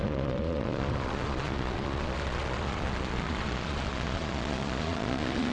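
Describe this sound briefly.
Sport-bike engine at speed, its pitch rising and falling several times as it revs through the gears, under heavy wind noise on the microphone.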